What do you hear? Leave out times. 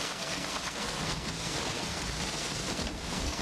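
Steady rush of flowing and splashing water in a log flume channel around the boat.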